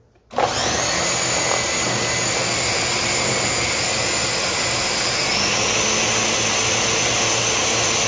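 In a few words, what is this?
blender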